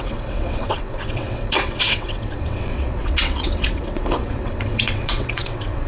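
Close-miked biting and chewing of braised pork rib meat off the bone: scattered wet mouth clicks and smacks, with one sharper snap about one and a half seconds in.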